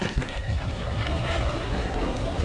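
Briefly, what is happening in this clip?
Mountain bike riding a dirt trail: wind buffeting the microphone over a rumble of tyres on the ground, with scattered clicks and rattles from the bike.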